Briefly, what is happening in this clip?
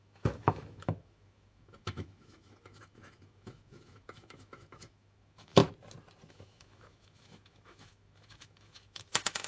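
A spanner and the metal parts of a motorcycle headlight and instrument-cluster bracket being unbolted and handled on a workbench: scattered clicks, rattles and knocks, a few of them sharp, over a faint steady low hum.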